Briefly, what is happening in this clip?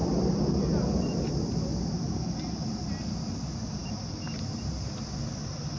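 Steady high-pitched chorus of insects.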